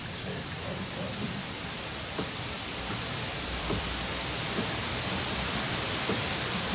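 Steady hiss of the recording's own background noise, slowly growing louder, with a few faint clicks scattered through it.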